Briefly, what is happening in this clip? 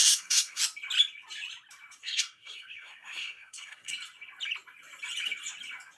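Pet budgerigar chattering continuously.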